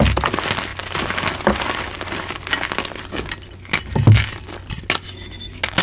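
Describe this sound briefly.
Hands crushing and crumbling dry gym chalk blocks and reformed chalk pieces: an irregular run of crisp crunches and crackles, with loose chunks and powder grating under the fingers.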